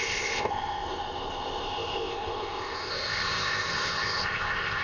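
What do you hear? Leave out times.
Electric motors and gearboxes of a Huina RC excavator whining.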